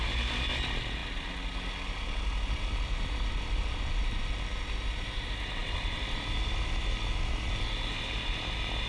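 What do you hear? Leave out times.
Ultralight aircraft engine running during a taxi on grass.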